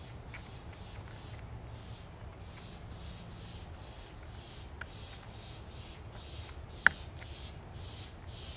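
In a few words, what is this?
bird feeding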